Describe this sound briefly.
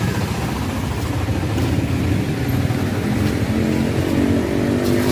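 Road traffic: a steady rumble of passing vehicles.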